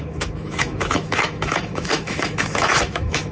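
A deck of tarot cards being shuffled by hand: a run of short, irregular card flicks and taps.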